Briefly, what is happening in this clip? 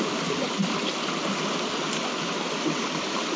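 A shallow mountain stream running over stones: a steady rush of water.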